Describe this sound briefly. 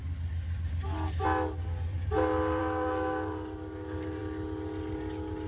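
Amtrak GE P42DC diesel locomotive and passenger train rolling by with a heavy, steady rumble.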